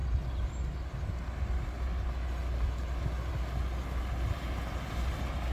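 Cascading fountain with arcing water jets splashing, a steady rush that sets in just after the start, over a steady low rumble.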